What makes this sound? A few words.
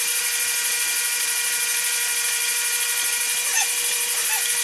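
milling machine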